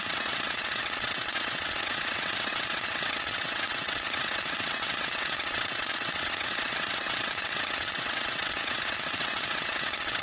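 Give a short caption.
Canon EOS-1D X Mark II DSLR shooting a continuous high-speed burst: the mirror and shutter cycling in a rapid, even clatter with no break.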